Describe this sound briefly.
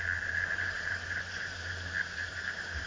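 Chairlift machinery running: a steady high whine over a low hum, growing louder as the chair nears the top terminal.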